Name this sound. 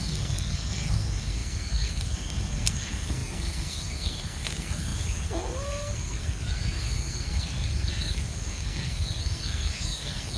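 cat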